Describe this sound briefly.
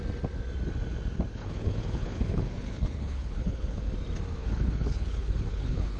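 Motorcycle ride heard from the rider's camera: the engine runs under a steady low rumble of wind on the microphone, rising in pitch several times as the bike accelerates.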